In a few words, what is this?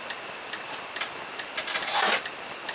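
ticking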